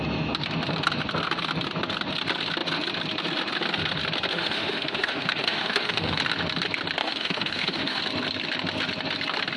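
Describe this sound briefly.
Double-shaft shredder tearing up a plastic children's ride-on toy car: continuous crushing with many sharp plastic cracks and snaps, over a faint steady machine hum.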